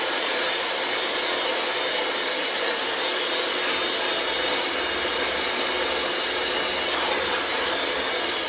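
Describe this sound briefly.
Electric mixer running steadily while whipping heavy cream.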